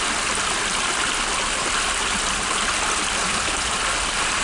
Ottignies-Louvain-la-Neuve, Belgique - Malaise river
The Malaise river, a small river in the woods.
Ottignies-Louvain-la-Neuve, Belgium, July 2016